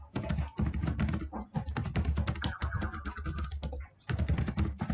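Fast typing on a computer keyboard: a quick run of keystrokes, a brief pause, then a last burst of keys that ends about a second before the close.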